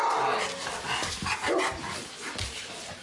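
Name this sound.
dog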